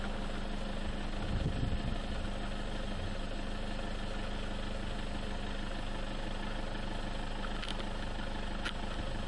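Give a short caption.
A vehicle engine running steadily with a low, even hum, with a few brief thumps and knocks scattered through it.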